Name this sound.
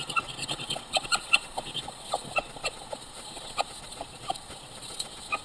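badger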